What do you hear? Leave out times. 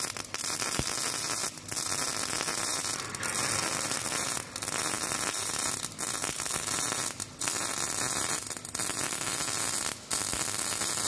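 MIG welding arc on solid wire crackling steadily as a horizontal weld is run on steel.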